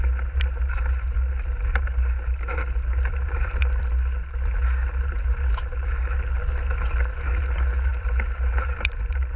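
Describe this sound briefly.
Mountain bike riding over a wet gravel track: a steady heavy low rumble of wind and ride noise on the microphone, with tyre noise and frequent sharp clicks and rattles throughout.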